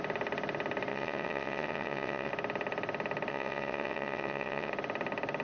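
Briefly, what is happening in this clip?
ŻEFAM DVBA wood chipper-shredder running unloaded, its drive and cutting rotor giving a steady drone with several constant tones.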